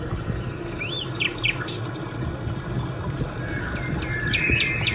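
Songbirds chirping: a few scattered high calls in the first half, then a quick series of short repeated chirps near the end, over a steady low background hum.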